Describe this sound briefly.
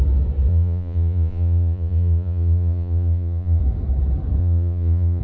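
Steady low rumble of a double-decker highway bus at cruising speed, engine and tyre noise heard inside the cabin.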